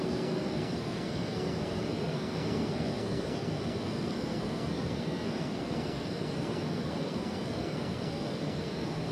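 Steady rush of flowing creek water, an even hiss and rumble that holds the same level throughout.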